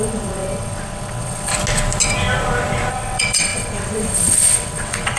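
A metal spoon clinking against a small glass bowl: two light clinks about one and a half seconds in, then two sharp, louder clinks in quick succession about three and a half seconds in.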